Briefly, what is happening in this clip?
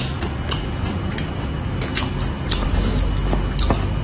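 A person chewing seafood close to the microphone.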